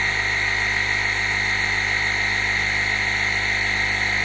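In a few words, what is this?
air compressor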